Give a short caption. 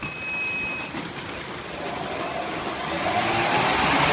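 Quadcopter's brushless motors and 9-inch propellers spinning up.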